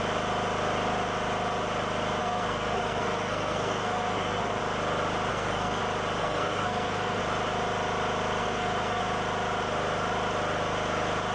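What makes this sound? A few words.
lawn mower engine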